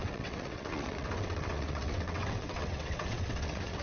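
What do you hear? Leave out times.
Sonalika Mileage Master 39 tractor's diesel engine running under load as it works through deep mud, its note changing as the scenes cut.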